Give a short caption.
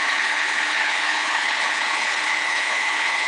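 Yonanas frozen treat maker's electric motor running as frozen fruit is pushed through it and comes out as soft-serve. The whine is steady and shifts a little in pitch as it goes.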